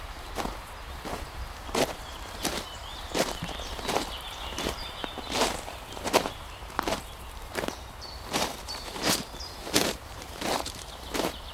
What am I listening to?
Walking on a gravel forest road. River noise nearby.